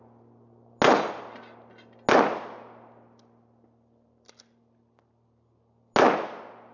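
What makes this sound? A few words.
pistol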